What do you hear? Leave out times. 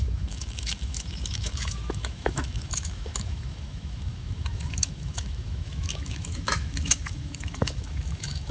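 Metal tongs clicking and scraping against a wire grill as crabs are turned over a charcoal fire, with scattered crackles over a steady low rumble.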